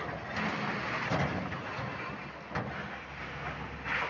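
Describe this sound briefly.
Large SANY hydraulic excavator's diesel engine running steadily under load while its bucket digs into broken quarry stone and drops rock into a dump truck's body, with loud clattering and scraping of rocks several times.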